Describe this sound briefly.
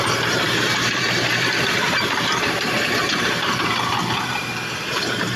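Heavy diesel earthmoving machinery at work: engines running with a continuous dense clatter.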